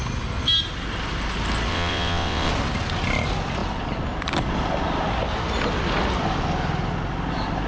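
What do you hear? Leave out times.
Motorcycle engine and wind rumble while riding along a street, steady throughout.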